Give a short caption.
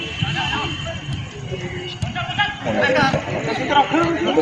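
Voices of players and spectators calling out and chattering at an outdoor football match.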